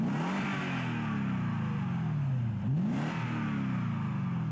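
Lexus LX570's 5.7-litre V8 through its tuned exhaust, revved in neutral while standing: the revs fall slowly from one blip, then a second quick blip about three seconds in rises sharply and dies away slowly.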